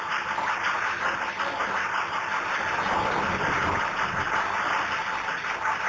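Marker pen drawing on a whiteboard: faint, irregular scratchy strokes as lines and arrows are sketched.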